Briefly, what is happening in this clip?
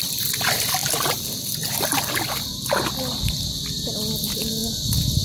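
Footsteps sloshing and splashing through shallow water and soft mud on a tidal flat, in several uneven bursts. A steady high chirring of insects runs beneath them.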